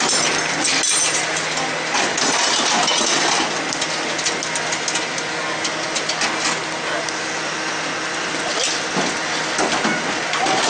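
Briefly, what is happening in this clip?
Metal parts knocking and clinking in a quick, irregular run of clicks and taps as something is put back together by hand, with voices in the background.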